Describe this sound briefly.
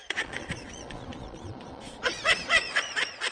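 High-pitched laughter in quick, even ha-ha pulses, in two bursts.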